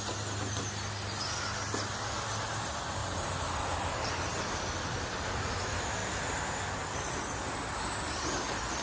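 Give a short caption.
A pack of Traxxas Super Slash electric RC short-course trucks racing on a dirt oval, their motors and drivetrains whining at high pitch, rising and falling as the trucks pass.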